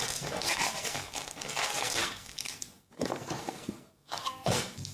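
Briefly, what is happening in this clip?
Foil wrappers of a stack of Topps Marvel Chrome trading-card packs crinkling as the packs are shuffled in the hands.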